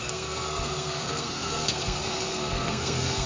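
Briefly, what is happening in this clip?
Backpack brush cutter's small petrol engine running at high speed, its pitch wavering slightly as the two-tooth flat metal blade swings through short grass and weeds. Scattered sharp ticks sound over the engine.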